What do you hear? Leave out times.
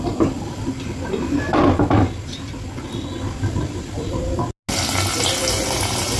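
Hot oil in a frying pan.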